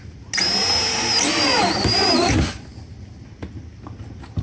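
Cordless drill running for about two seconds as the bit bores a small hole through the car's plastic rear bumper, its pitch wavering as it cuts, then stopping abruptly.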